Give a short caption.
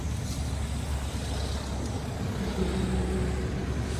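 A motor vehicle's engine running.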